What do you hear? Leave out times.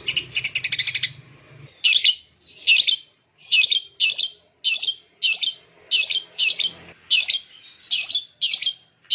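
Long-tailed shrike (cendet) singing a fast, unbroken chatter of sharp high notes.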